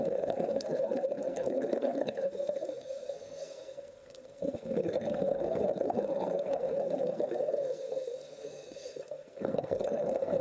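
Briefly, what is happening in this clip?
Scuba breathing through a regulator underwater.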